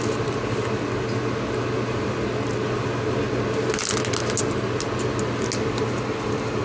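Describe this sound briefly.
Small packaged items being handled.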